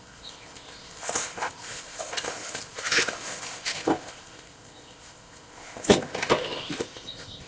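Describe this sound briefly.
Flat stone and concrete slabs clacking and clinking against each other as they are handled and set down on a pile.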